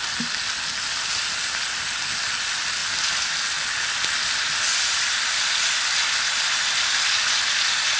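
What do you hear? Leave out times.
Pork ribs sizzling on a hot rock over a fire.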